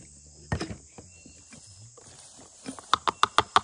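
A small plastic cup knocked against a plastic canning funnel to empty out cut tomatoes: one knock about a second in, then a quick run of about six sharp taps near the end.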